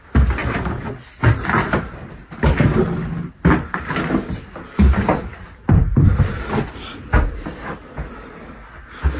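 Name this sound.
footsteps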